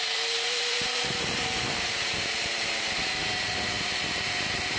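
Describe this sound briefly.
Large angle grinder with a thin cut-off wheel spinning up with a rising whine.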